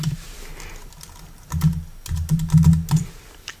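Typing on a computer keyboard: a key click near the start, then a quick run of keystrokes from about two seconds in, typing a new button label.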